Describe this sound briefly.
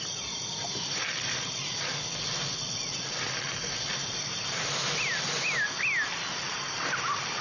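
Film soundtrack of quiet rainforest ambience: a steady high insect drone.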